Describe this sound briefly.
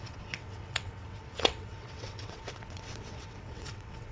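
Plastic toy shotgun shells being pushed into the elastic loops of a fabric shell bandolier: scattered small clicks and rubbing of plastic against fabric.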